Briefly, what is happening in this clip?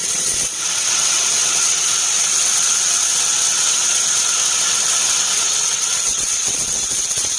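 Horizontal bandsaw mill running and cutting through a teak beam: a loud, steady machine sound with a high whine over the motor.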